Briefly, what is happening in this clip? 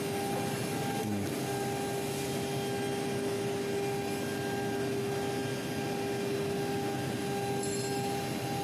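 CNC router machinery running steadily.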